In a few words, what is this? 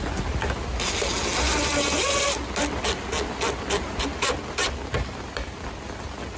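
impact driver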